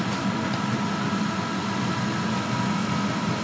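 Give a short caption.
A steady low hum.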